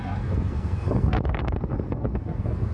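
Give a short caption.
Auto rickshaw's small engine running steadily as it rides through traffic, heard from inside the open cabin with wind on the microphone.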